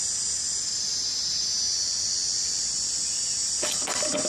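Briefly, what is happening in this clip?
A steady, shrill insect chorus.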